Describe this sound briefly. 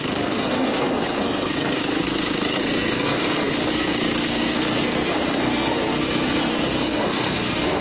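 KTM dirt bike engine running while the bike is ridden over a rocky trail, its note holding fairly steady throughout.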